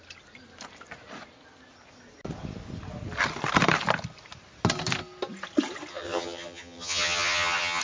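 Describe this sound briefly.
Raw beef pieces being washed by hand in a plastic basin: wet meat squelching and water sloshing and trickling.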